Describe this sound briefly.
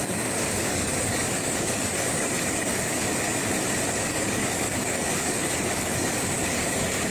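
Steady rain falling on leafy trees, an even hiss that holds without let-up.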